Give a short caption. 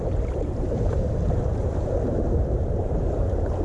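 Sea waves washing over shoreline rocks, with wind rumbling on the microphone.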